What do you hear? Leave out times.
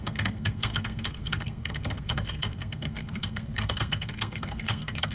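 Fast typing on a Kinesis Freestyle2 Blue split keyboard.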